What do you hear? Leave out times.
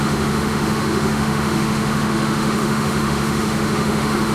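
Boat's engine running steadily under way, heard from on board, with water rushing past the hull.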